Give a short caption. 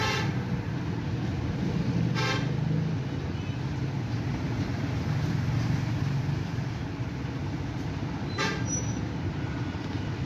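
Steady low rumble of road traffic.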